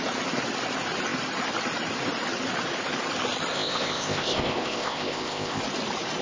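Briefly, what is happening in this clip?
A shallow stream running over rocks: a steady rush of water with trickling.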